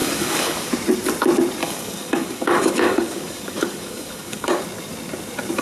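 A string of light, separate mechanical clicks from the keys of an unplugged Marchant ACT-10M mechanical calculator. The STOP button is pressed to release keys left held down, and they spring back up; the loudest clicks come between two and three seconds in.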